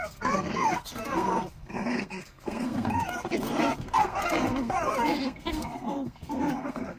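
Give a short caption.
Prague Ratter puppies play-fighting.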